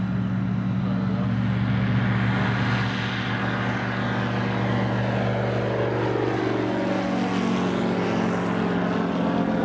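Just Aircraft SuperSTOL light aircraft taking off at full power, engine and propeller loud as it climbs out and passes overhead. Its pitch drops as it goes over and away.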